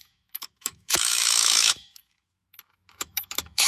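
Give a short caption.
Hart cordless impact wrench hammering in six short bursts.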